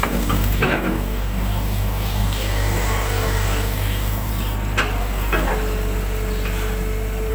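A Hitachi 120 hydraulic excavator's diesel engine runs steadily under working load, heard from the operator's cab, while the bucket swings and digs silt out of a drainage ditch. There are several sharp knocks from the bucket and boom linkage, and a steady whine joins about two-thirds of the way through.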